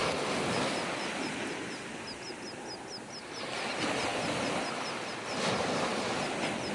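Churning, rushing water of a boat's wake: a loud, steady wash of noise that swells and eases, with no clear engine tone. Faint rapid high chirps sound through it twice.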